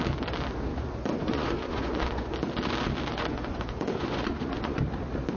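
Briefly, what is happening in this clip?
Japanese aerial firework shells by Marugo being launched and bursting.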